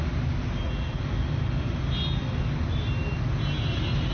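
Steady street traffic noise, a low continuous rumble, with two brief high-pitched tones, one about two seconds in and another near the end.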